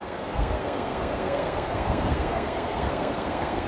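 Floodwater rushing over a dam's spillway gates as the dam overflows, a loud, steady rush that cuts in abruptly at the start. Wind buffets the microphone with irregular low thumps.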